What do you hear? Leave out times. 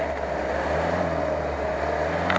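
Off-road 4x4's engine working hard in deep swamp mud, revved up and down over and over as the vehicle fights for traction.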